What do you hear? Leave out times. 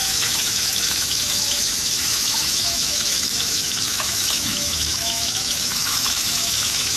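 Pork belly cubes sizzling steadily in their own rendered fat in a stainless steel electric skillet at high heat, with no oil added, as tongs turn the pieces.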